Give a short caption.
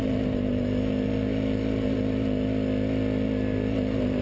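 ATV engine running hard at steady high revs, under load on a long sand hill climb.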